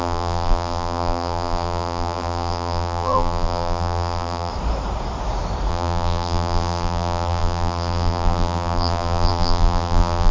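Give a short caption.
Outdoor ambience.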